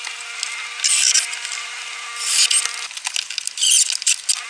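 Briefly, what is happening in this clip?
Strips of heat-treated wooden sauna panelling clicking and knocking against each other as they are handled and fitted into a box frame.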